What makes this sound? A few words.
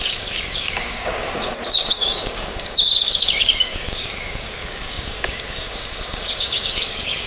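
songbird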